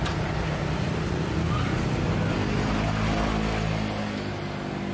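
Outdoor street background with a motor vehicle's engine passing by, swelling to its loudest about halfway through and fading away near the end, over faint chatter.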